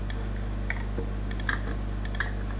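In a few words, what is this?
computer mouse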